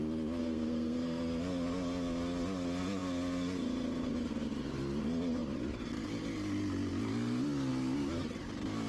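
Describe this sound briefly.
Dirt bike engine running under way on a rough trail.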